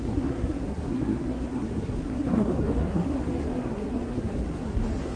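Steady heavy rain over a continuous low rumble of thunder and rough sea, swelling briefly about two and a half seconds in.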